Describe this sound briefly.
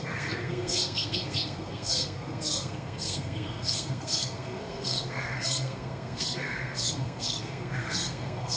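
Small birds chirping.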